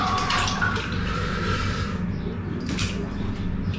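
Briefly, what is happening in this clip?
Water splashing and dripping in a tiled thermal-spring pool as hands scoop water up onto a face, several splashes over the span, over a steady low hum.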